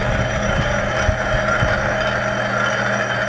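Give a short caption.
Metal lathe running while a boring bar cuts inside the hub of a cast idler pulley, re-boring the bearing seat: a steady machine hum with a hissing cutting noise on top.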